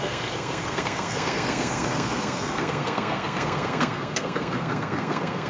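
Miniature 'Merchant Navy'-class steam locomotive running past close by with a hiss of steam that falls in pitch as it goes by, then its coaches rolling past with sharp clicks from the wheels on the rails.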